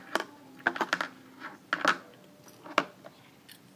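Handling noise: irregular small clicks and taps of a plastic S-clip and pencils being worked with the fingers while the clip is fixed onto rubber-band loops.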